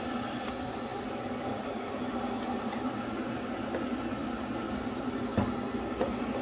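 Electric kettle heating water: a steady hiss and rumble that starts abruptly, with two light clicks a little past halfway.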